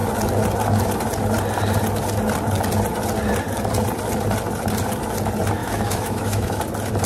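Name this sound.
paint spinner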